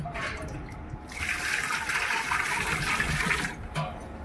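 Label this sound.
water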